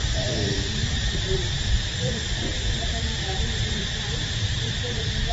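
Steady, high-pitched drone of an insect chorus, with faint voices in the background.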